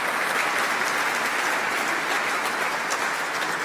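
Audience applauding, a dense patter of many hands clapping that starts to tail off near the end.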